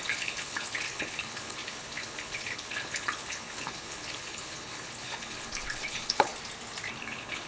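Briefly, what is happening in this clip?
Soft, moist handling sounds as the skins of grilled eggplants are peeled off by hand.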